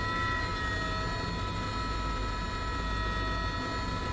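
Helicopter cabin noise in flight: a steady heavy rotor and engine rumble with a high turbine-like whine of several steady tones over it.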